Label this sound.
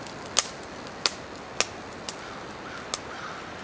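wind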